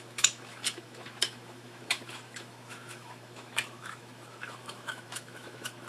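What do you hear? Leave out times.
Close-miked eating.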